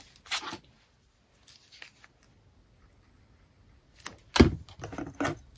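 Paper and card being handled as small buttons are stuck onto a card gift: short rustles and taps in two clusters, one near the start and a louder one about four and a half seconds in.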